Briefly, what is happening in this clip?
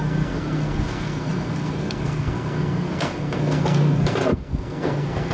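Sheet-metal top cover of an audio amplifier being handled and fitted onto its chassis.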